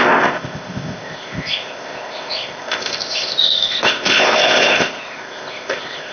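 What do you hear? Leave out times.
A songbird singing.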